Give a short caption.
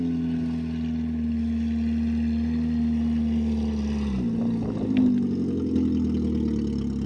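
Volkswagen Golf Mk3 hatchback's engine as the car is driven over a grass field, revving up and down through the gears.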